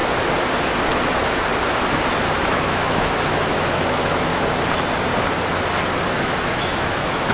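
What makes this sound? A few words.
river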